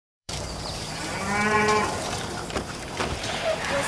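A cow mooing once, about one and a half seconds in, over a steady low rumble of outdoor ambience that starts suddenly just after the opening.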